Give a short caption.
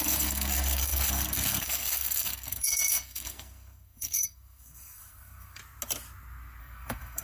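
Plastic zip bag crinkling as it is handled.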